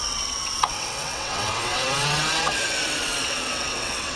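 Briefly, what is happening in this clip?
JetCat model gas-turbine engine spooling down after shutdown.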